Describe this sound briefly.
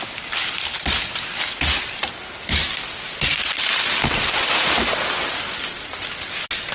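Wood being chopped or cut: about twenty sharp chopping knocks and cracks at uneven intervals.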